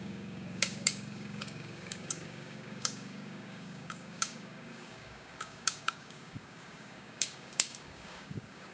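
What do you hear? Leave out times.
Scattered sharp metallic clicks of a wrench as the engine cover bolts are double-checked for tightness.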